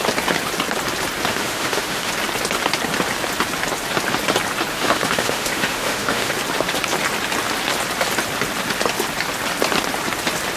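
Rain falling, a dense, irregular spray of small drop hits with no pause; it cuts off suddenly near the end.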